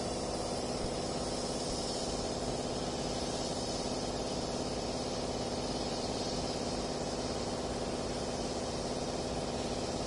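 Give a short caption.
150 W CO2 laser cutting machine running while it cuts a wooden sheet.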